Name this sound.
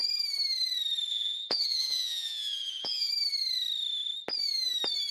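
fireworks cake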